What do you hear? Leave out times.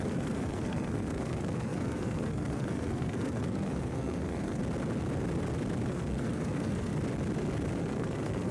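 Steady low rumble of helicopter engine and rotor noise, as heard from inside the aircraft filming from above.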